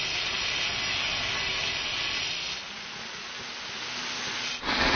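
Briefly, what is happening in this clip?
Angle grinder with an abrasive disc running against the edge of a granite strip, its load and pitch shifting over several passes.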